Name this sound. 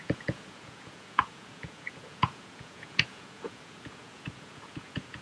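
stylus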